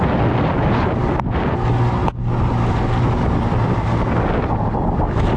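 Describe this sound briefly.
A small boat's motor running steadily under way, with wind buffeting the microphone.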